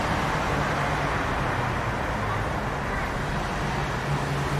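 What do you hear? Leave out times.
Rainy city street ambience: a steady hiss of rain and wet road under car traffic, with a low engine hum, swelling and easing slowly.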